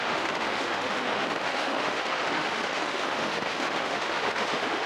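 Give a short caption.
Steady rush of wind and road noise at a chest-mounted camera on a moving scooter, with a fine crackle all through and no clear engine note.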